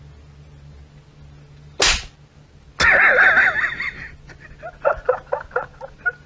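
A sharp smack, then a loud wavering cry from a cat, followed by a run of short quick mews at about four a second as a kitten and an adult cat squabble.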